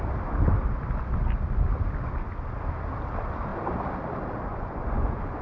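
Wind rumbling on the microphone, with water sounds from a sea kayak gliding across calm water; the rumble eases off a little in the second half.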